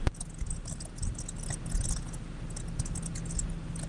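Typing on a computer keyboard: quick runs of light keystrokes, with one sharper click just after the start.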